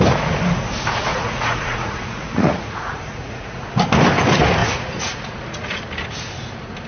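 A car sliding on a snowy road and hitting the kerb, with a cluster of loud bangs a little after three and a half seconds in over a steady noisy background and a few lighter knocks.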